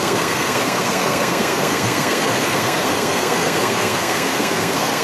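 Fast-flowing shallow mountain river rushing over stones: a steady, even rush of water.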